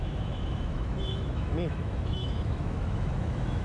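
Busy street traffic running steadily, with two short high horn toots, one just over a second in and another past the middle.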